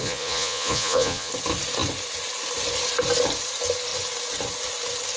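Diced potatoes sizzling in hot oil in a pan while a wooden spatula stirs them, with irregular knocks and scrapes of the spatula against the pan, the loudest about a half and two and a half seconds in.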